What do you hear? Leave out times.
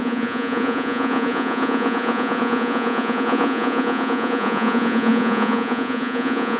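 Citroën GS air-cooled flat-four engine running just after a cold start.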